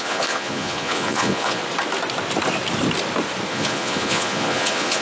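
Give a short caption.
Hands working wiring-harness connectors and cables in an engine bay: irregular small plastic clicks and rattles.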